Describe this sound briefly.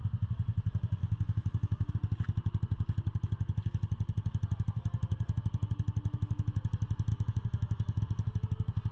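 Yamaha NMAX scooter's single-cylinder engine idling steadily.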